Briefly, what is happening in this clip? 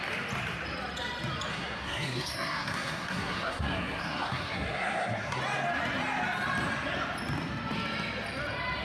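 Basketball game in a gym: a ball bouncing on the court amid indistinct shouting and chatter from players and spectators, echoing in the hall.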